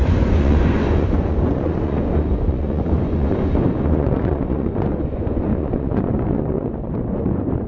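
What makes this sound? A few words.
jet engine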